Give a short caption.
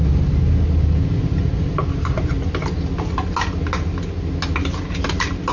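A metal spoon scrapes and clinks against a steel mixer-grinder jar and a stainless steel bowl while thick ground chana dal paste is scooped from the jar into the bowl.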